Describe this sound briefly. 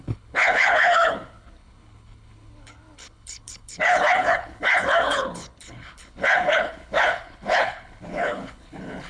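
Small white dog barking repeatedly in loud bursts, with fainter barks between, at an unfamiliar puppy it does not yet accept.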